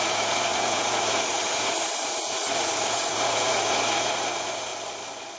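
Harbor Freight Central Machinery 1-inch belt sander running with a steady hum while a mild steel disc is held against the abrasive belt, rasping off a burr from its edge. The sound fades out near the end.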